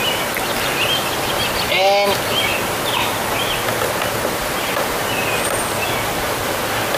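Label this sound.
birds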